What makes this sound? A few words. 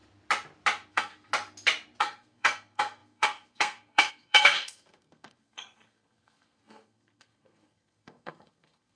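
hammer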